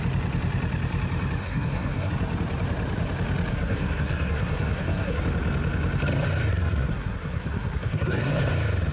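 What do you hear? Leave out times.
Kawasaki Ninja 650's parallel-twin engine idling steadily through its stock exhaust.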